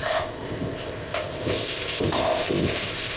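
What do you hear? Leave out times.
Garlic-buttered bread sizzling on a hot tawa, with a steady frying hiss. Scattered clicks and taps of metal tongs against the pan as the slices are turned, with one louder knock late on.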